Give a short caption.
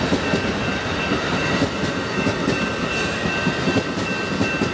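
Amtrak passenger train passing close by.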